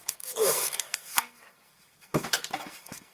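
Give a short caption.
Rolled paper posters being worked out of a cardboard mailing tube: irregular scraping and rustling of paper and cardboard.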